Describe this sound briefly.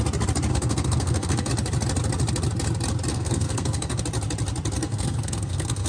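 Supercharged LS V8 engine of a VW Bug sandrail idling steadily with a fast, even run of exhaust pulses. It is being run after a couple of fouled spark plugs were cleaned, to check whether the sputtering is gone.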